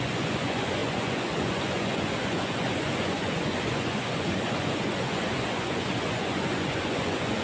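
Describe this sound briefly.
Waterfall plunging into a rock pool: a loud, steady rush of falling water.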